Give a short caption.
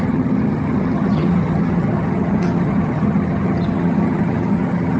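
Heavy machinery running steadily: a loud, even, low drone whose pitch shifts slightly now and then.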